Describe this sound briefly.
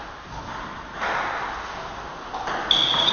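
Table tennis ball clicking back and forth between paddles and table in rallies, with short pauses between points.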